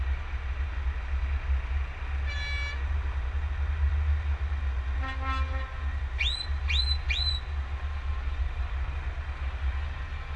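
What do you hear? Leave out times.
A Scania truck driving at parade pace, heard as a loud steady low rumble. Horns toot over it.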